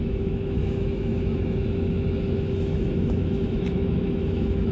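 Steady low rumble with a constant droning hum, like an engine or motor running.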